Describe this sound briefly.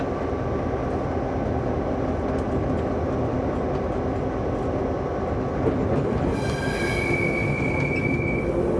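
DSB class MY diesel-electric locomotive's GM two-stroke V16 engine running steadily as the train rolls along, heard from the cab.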